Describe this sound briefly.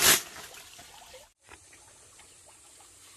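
Dry bamboo poles knocking as they are handled and set down.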